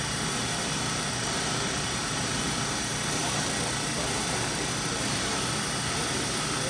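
Steady mechanical hum and hiss of a short path wiped-film molecular distillation system running, with a few faint steady tones and no change in level.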